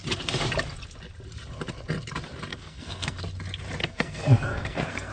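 A hand and arm scraping and rummaging inside a wet, barnacle-crusted rock crevice, with many small clicks, scuffs and wet sounds against the rock, shells and water. A short grunt of effort about four and a half seconds in is the loudest moment.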